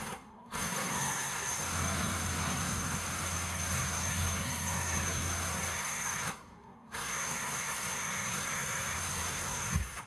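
Cordless drill boring a 3/32-inch pilot hole through two clamped pieces of aluminium angle. After two short trigger blips the motor runs with a steady high whine in two long runs split by a short pause, with a sharp knock as it stops about nine and a half seconds in and a brief last burst near the end.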